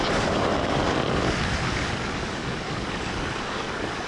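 Surf washing over shoreline rocks, with one wave surging up about a second in and then easing back to a steady wash, and wind on the microphone.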